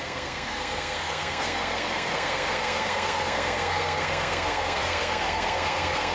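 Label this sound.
diesel train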